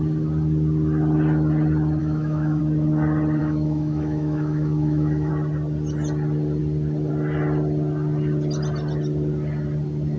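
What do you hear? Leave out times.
Steady low mechanical hum with even overtones, holding one pitch throughout, with faint irregular calls and a few brief high chirps over it.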